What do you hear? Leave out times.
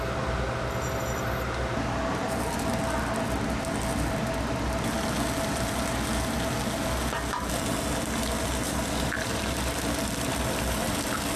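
Food sizzling on a hot flat-top griddle, with an egg frying in a ring mould.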